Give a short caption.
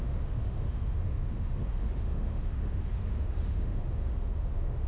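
Steady wind buffeting on the microphone of a camera riding along on a moving bicycle, with rumble from the tyres on the path underneath.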